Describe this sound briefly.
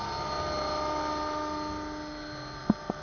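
Electric radio-controlled model helicopter with an Agusta 109 scale body on a Mini Titan in flight.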